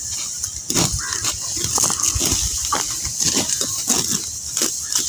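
Dry, ripe wheat stalks rustling and crunching in irregular snaps as they are cut by hand close to the ground.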